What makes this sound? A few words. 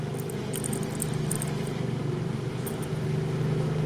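engine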